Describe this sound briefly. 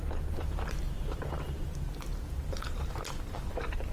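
Close-miked biting and chewing of a Domino's double cheese pizza: irregular wet mouth sounds and bites through the crust.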